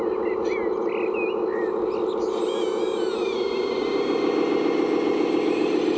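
Radio-controlled scale model vehicle running steadily, with a continuous engine-like drone.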